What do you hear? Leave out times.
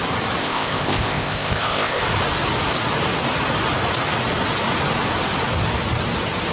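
Heavy rain pouring down steadily.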